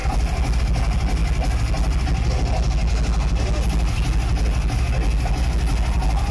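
Rapid double bass drumming from a live metal band's kit, so loud that it overloads the recording into a dense, steady low rumble that swamps the guitars and vocals.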